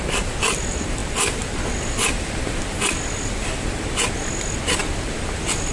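Footsteps on a forest path, one step a little under every second, with an insect chirping faintly and high-pitched at regular intervals of just over a second.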